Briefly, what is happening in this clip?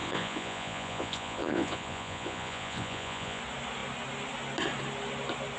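A person eating saba banana.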